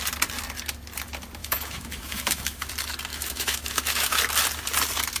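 A hand rummaging in the mesh pocket of a semi-hard carry case's lid, with plastic packaging crinkling and many light, irregular clicks and taps.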